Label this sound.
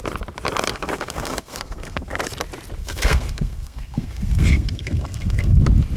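wind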